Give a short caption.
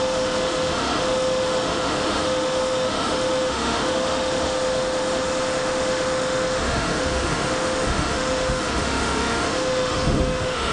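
Small portable gasoline generator engine running steadily under load, taking in hydrogen-oxygen (HHO) gas from the electrolysis cell it powers.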